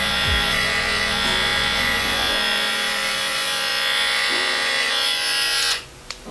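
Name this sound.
hair clipper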